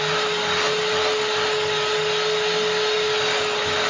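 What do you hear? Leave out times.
Electric hand mixer running steadily, its beaters whipping a thick peanut-butter frosting in a glass bowl, with a steady motor whine.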